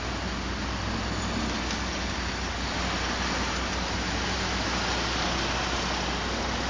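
Conrail diesel locomotive running steadily as it creeps along street-running track, mixed with road traffic; a car passes close by in the second half.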